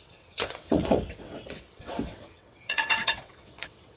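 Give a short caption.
Camping cookware being handled, with clinks and knocks.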